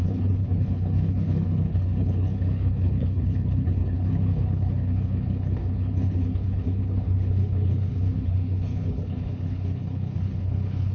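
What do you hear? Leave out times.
The Dodge Ram SRT-10's Viper 8.3-litre V10 idling with a steady, deep rumble.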